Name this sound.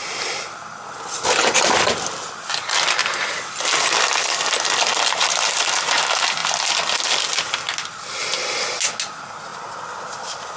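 plastic bag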